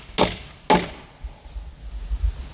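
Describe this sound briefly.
Hammer driving nails into a rough-sawn cedar framing stud.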